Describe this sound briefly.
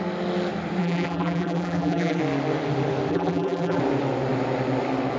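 A pack of historic Formula Vee and Formula B single-seaters accelerating hard, several engines rising in pitch together and stepping up through the gears.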